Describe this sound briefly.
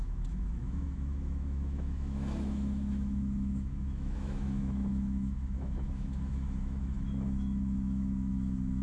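JAC truck's engine running on the road.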